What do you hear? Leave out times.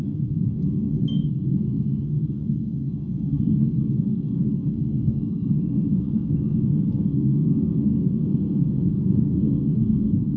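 Loud, steady low rumble of a hand pressed against the phone and rubbing over its microphone.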